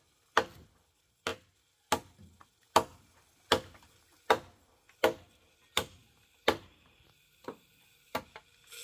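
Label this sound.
machete chopping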